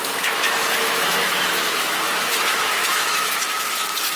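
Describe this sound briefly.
Shallot bread dough deep-frying in a wide pan of hot oil: a steady sizzle.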